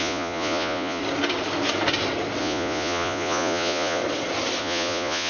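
A hospital stretcher trolley pushed fast along a corridor, its wheels rattling steadily over the floor, with hurried footsteps and irregular knocks and clatter.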